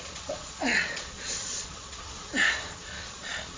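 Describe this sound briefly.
A man panting hard on an indoor cycling trainer.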